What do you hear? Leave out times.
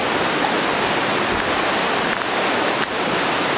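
Fast river rushing over rapids.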